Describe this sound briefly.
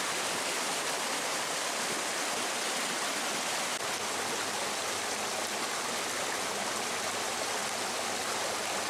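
A small brook trout stream rushing over rocks and riffles, a steady hiss of flowing water.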